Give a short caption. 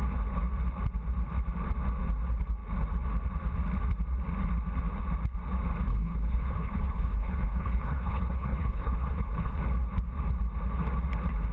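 Steady wind rush and road rumble on a bicycle-mounted camera's microphone while riding a road bike, with a few faint knocks from bumps in the road.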